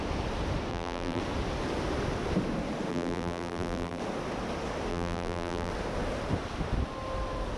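Whitewater rapids of a fast, rocky river rushing steadily around an inflatable raft, with wind buffeting the microphone as a low rumble.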